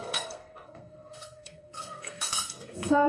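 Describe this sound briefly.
Spoons and forks clinking and scraping against small ceramic bowls as people eat noodles.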